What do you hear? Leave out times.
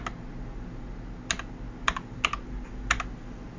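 Computer keyboard keys clicking as a file-folder name is typed, in irregular separate keystrokes with short pauses between them, over a steady low hum.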